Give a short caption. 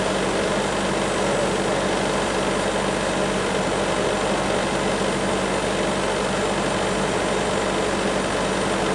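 Large bandsaw sawmill running steadily, its power unit giving an even drone with a stack of steady tones, as the band blade cuts lengthwise through a river-recovered sinker cypress log.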